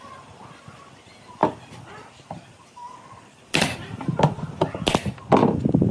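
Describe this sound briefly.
Wooden pieces being handled on a workbench.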